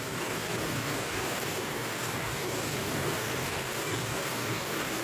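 Steady hiss of a saucepan of cocoa heating on a gas burner, an even noise with no breaks.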